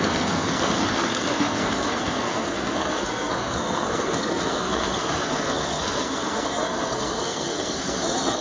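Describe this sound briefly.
HO scale model train running on its track.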